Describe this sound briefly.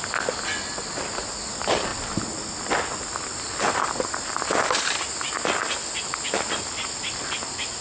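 Footsteps walking on a path, a series of irregular steps, over a steady high-pitched drone of insects.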